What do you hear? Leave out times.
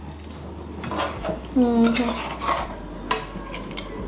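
A metal spoon stirring a thick curry of lobster and conch in a metal pot, with repeated clinks and scrapes against the pot.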